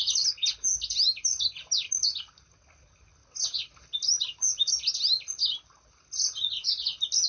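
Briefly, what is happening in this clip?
Sanger songbird singing energetically (gacor): long runs of rapid, high chirps and twittering trills, broken by a few short pauses.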